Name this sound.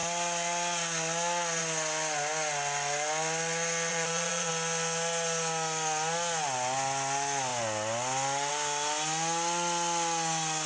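chainsaw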